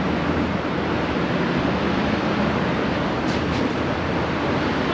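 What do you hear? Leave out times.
Escalator running, with a steady mechanical hum and a fine rapid clatter from its moving steps.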